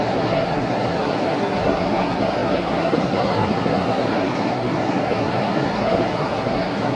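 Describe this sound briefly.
Steady rushing of river rapids, whitewater pouring over rocks into the lake, with a good flow of water running.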